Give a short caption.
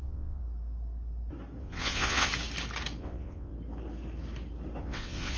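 Metal spatula scraping under pastries on parchment paper.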